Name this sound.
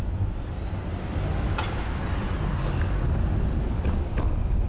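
wind noise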